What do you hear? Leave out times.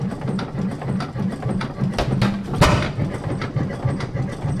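1910 International Harvester Famous 8 hp single-cylinder hit-and-miss engine running.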